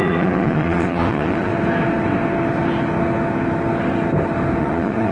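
Berlin S-Bahn class 485 electric train standing at a platform: a steady hum with one constant tone, and a single short click about four seconds in.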